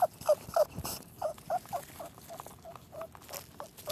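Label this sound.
rabbit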